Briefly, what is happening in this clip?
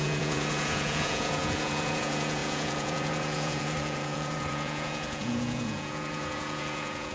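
Small helicopter flying low overhead.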